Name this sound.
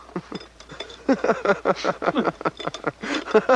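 laughter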